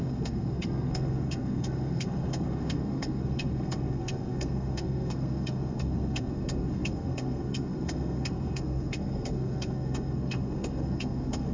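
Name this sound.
car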